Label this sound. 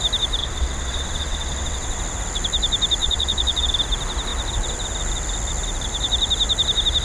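cricket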